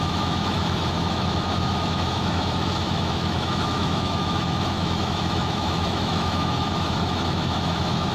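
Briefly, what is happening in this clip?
Fiat 480 tractor's diesel engine running at a steady speed under load, driving a wheat thresher through its PTO shaft.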